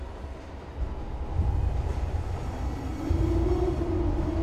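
Underground train coming into a station: a deep rumble that swells about one and a half seconds in, joined about three seconds in by a rising whine.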